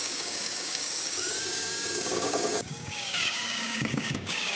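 Cordless drill boring a pilot hole through a pine board with a twist bit, then, about three seconds in, driving a large wood screw into the hole. The pilot hole goes through only the first board and is slightly smaller than the screw, so the threads bite and pull the two boards together.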